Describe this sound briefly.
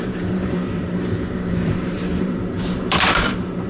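Paring knife and bell pepper on a cutting board: irregular knocks and clicks.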